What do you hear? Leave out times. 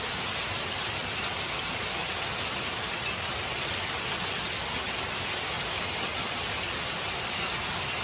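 Steady summer rain falling on a wooden deck and leafy trees: an even hiss with individual drops ticking here and there.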